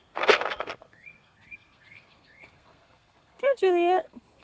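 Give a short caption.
Footsteps rustling and crunching through dry leaf litter in two bursts.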